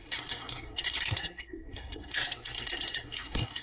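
Hinged paddles and metal fittings of a model submerged-paddle water wheel clicking and rattling in quick clusters as it turns, with two heavier knocks, about a second in and near the end.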